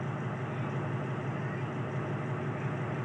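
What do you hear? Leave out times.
Alsthom diesel-electric locomotive running at the platform as it starts to pull a train away.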